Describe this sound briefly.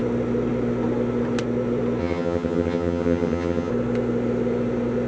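Industrial sewing machine's motor running with a steady hum, with a few brief clicks and knocks at scattered moments as the bag is handled at the machine.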